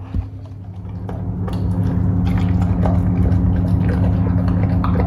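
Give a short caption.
Golden retriever eating soft shredded chicken and vegetables from a ceramic bowl.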